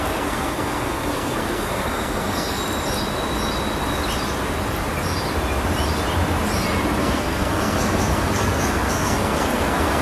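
Steady outdoor background noise with a low rumble, dotted with clusters of short, high chirps.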